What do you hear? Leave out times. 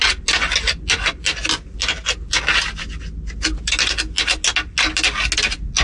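Deer antlers being rattled together by hand: irregular bursts of sharp clacks and grinding scrapes, the rattling call hunters use to imitate bucks sparring and draw a buck in.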